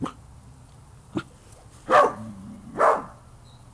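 A dog barking: two short, sharp sounds, then two loud barks about two and three seconds in, the first of the pair the loudest.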